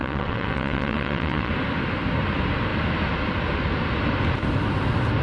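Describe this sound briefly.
Airbus A380-800's four Engine Alliance GP7270 turbofan engines during the landing roll-out.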